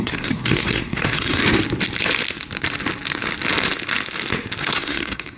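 Clear plastic packet of cotton embroidery floss skeins crinkling as it is handled, in irregular crackles.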